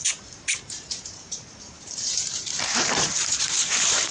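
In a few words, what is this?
puppy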